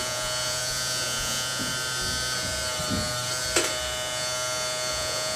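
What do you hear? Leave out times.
The electric hydraulic pump of a scale RC Caterpillar M322D mobile excavator runs with a steady whine of many tones while the boom and arm are worked.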